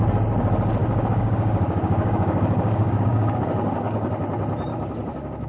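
Royal Enfield Classic 350 single-cylinder four-stroke engine running at low speed with a steady, rapid thump as the motorcycle rolls along a dirt track. It fades down near the end.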